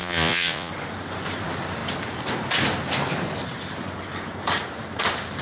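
A door banging shut with a loud bang, followed by a few lighter knocks and rattles.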